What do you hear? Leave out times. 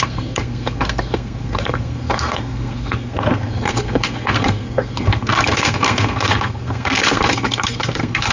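Clear plastic bags holding plastic model-kit runners crinkling and rustling as they are handled and opened, in irregular bursts with sharp clicks and taps scattered through. A single sharp click late on is the loudest sound.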